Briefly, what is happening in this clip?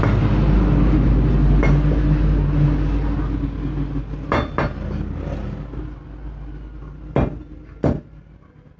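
Meat cleaver chopping chicken on a wooden chopping block.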